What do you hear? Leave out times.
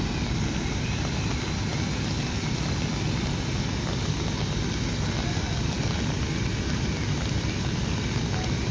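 A fire truck's diesel engine running steadily at a constant speed, a loud, even drone, with heavy rain falling.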